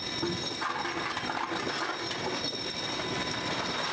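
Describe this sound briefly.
Metal brake shoe castings clinking and clattering against each other as they are pulled by hand out of a shot blast machine's drum, over a steady machinery hum.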